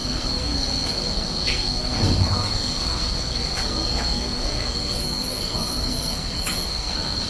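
Crickets trilling, one steady high-pitched note that does not let up, with a few fainter, higher chirps in the second half. There is a soft low knock about two seconds in.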